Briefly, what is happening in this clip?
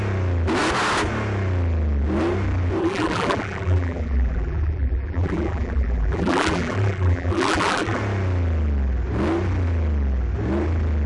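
Mercedes SL500 (R129) 5.0-litre V8 through an AMG exhaust, idling with a steady low burble.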